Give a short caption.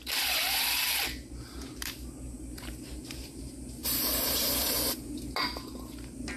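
A cordless DeWalt drill-driver spinning a thread chaser through the head bolt holes of a V8 engine block, cleaning out grease and debris. It runs in about a dozen short spurts, its motor pitch rising and falling each time it speeds up and slows.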